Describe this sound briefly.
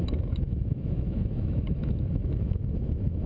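Steady low rumble of airflow buffeting a camera microphone mounted on a hang glider in flight, with faint scattered ticks over it.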